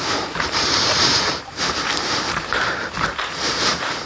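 Footsteps on a packed dirt and gravel yard, walking at an even pace, with faint outdoor background noise.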